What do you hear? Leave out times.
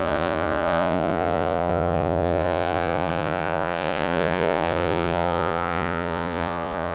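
Time-attack race cars' engines on the circuit, two or more overlapping.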